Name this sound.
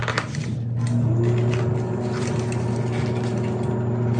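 plastic packaging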